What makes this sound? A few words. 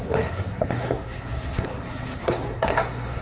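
dishes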